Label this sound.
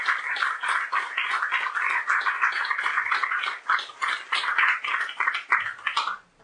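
applause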